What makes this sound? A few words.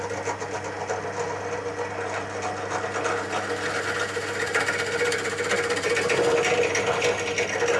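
drill press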